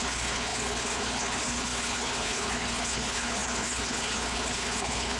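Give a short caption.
Steady bubbling and water movement in an open-top aquarium from its air stones, with water stirred by a hand working underwater, over a steady low hum.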